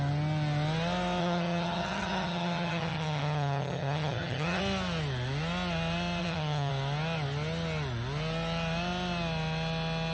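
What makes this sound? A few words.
chainsaw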